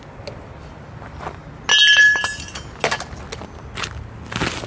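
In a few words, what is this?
chop saw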